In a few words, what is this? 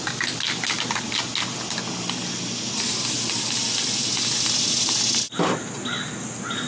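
spray paint can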